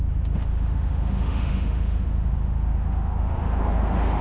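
Steady low rumble of a Toyota HiAce van's diesel engine and tyre noise, heard from inside the cabin while driving. About three and a half seconds in, a passing vehicle's noise swells as it draws alongside.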